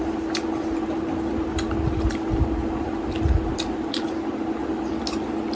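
Close-up eating sounds: chewing and mouth smacking as food is spooned from a stainless steel bowl, with scattered short sharp clicks, over a steady low hum.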